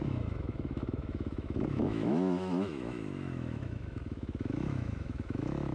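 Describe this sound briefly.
Dirt bike engine running as the bike is ridden along a trail, its pitch rising and falling as the throttle is rolled on and off.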